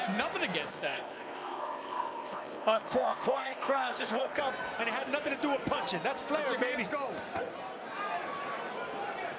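Ringside sound of a live professional boxing bout: voices shouting from the corners and crowd, with scattered sharp thuds of punches landing.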